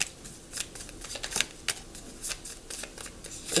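A tarot deck shuffled by hand: the cards give a run of quick, irregular clicks and flicks.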